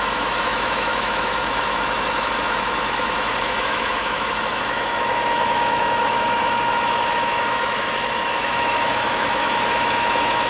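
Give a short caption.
Bench belt sander with a coarse 60-grit belt running steadily with a constant whine.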